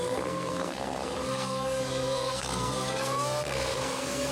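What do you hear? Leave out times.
Large SAB Goblin RC helicopter flying aerobatics: a loud, steady whine whose pitch keeps bending up and down as the rotors and drive change load through the manoeuvres.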